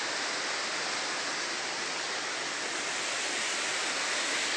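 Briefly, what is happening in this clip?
Rapids of the Una river rushing steadily.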